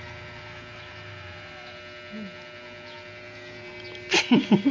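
Steady electrical hum made of several fixed tones, then about four seconds in a person's voice starts up loudly over it.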